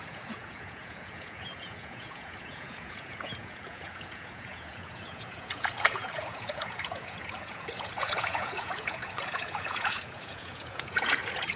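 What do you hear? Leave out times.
Shallow muddy water splashing and sloshing in several separate bursts as someone wades through it.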